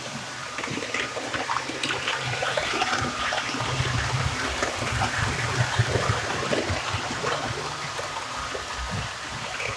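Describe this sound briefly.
HO-scale model trains running on sectional track: a steady low motor hum and wheel rumble, with small clicks as the wheels cross rail joints and points, and a faint high motor whine that comes and goes.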